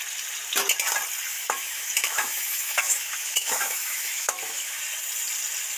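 Potato wedges and sliced onions sizzling in hot oil in a metal kadai. A metal spatula scrapes and clinks against the pan several times as they are stirred, stopping about four and a half seconds in, after which only the steady sizzle goes on.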